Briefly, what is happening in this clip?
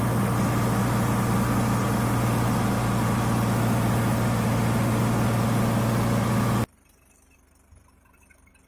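Sonalika DI 750 III tractor's diesel engine running steadily under load, driving a rotavator through the soil: a constant low drone.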